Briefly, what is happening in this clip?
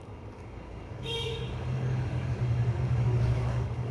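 A passing road vehicle.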